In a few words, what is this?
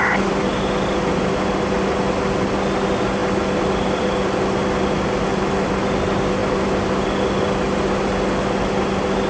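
crossing bell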